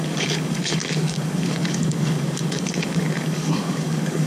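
Knife cutting into a freshly caught amberjack on stone paving: irregular sharp clicks and wet crunches as the blade works through the fish and the fish is handled.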